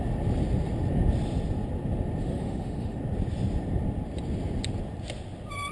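Wind buffeting the microphone of a moving bicycle, easing off as the bike slows. Near the end a high-pitched squeal comes in short repeated pulses.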